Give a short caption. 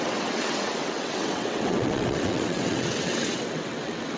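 Sea surf breaking and washing around rocks along a rocky shore.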